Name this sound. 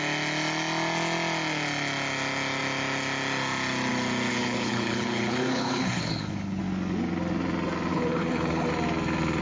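fire pump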